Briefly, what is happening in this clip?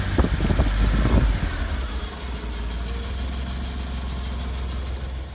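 1992 Mitsubishi Minicab truck's small three-cylinder engine idling steadily, heard close up in the engine bay.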